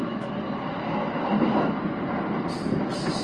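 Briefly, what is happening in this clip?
JR East E217 series electric train running, heard from the cab at the coupling between two units: a steady rumble of wheels on rail with irregular knocks.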